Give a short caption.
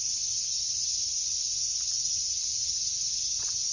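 Steady, high-pitched chorus of insects shrilling without a break.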